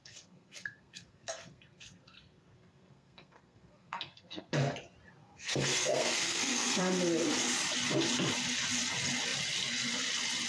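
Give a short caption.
A few light clicks and knocks.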